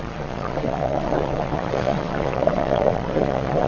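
Water bubbling and washing, a steady noise with small scattered pops.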